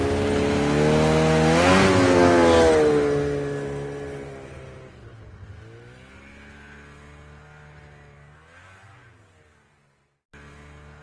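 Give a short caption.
Snowmobile engine pulling away and driving off.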